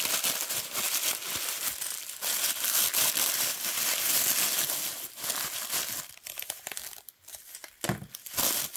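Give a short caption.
White tissue-paper wrapping and clear plastic packaging being torn and crinkled by hand, in irregular bursts with sharp crackles.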